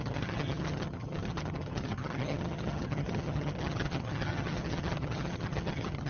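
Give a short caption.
Strong dust-storm wind buffeting the phone's microphone, a loud, steady rushing noise.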